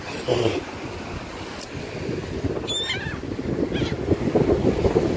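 Laughing gulls calling: a few short, high, wavering cries about two and a half seconds in, again a second later and near the end, over a steady rush of wind and surf.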